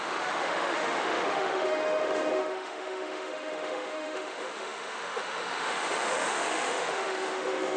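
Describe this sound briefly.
Commuter train's multi-chime air horn blowing the grade-crossing pattern.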